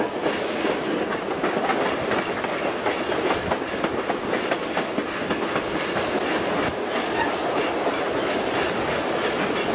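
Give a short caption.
Arkansas & Missouri Railroad train rolling along, heard from aboard: steady wheel-on-rail noise with the wheels clicking over rail joints.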